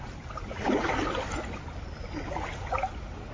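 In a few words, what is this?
waves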